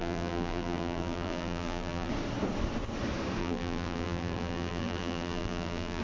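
Subway train rumbling and clattering steadily through the station.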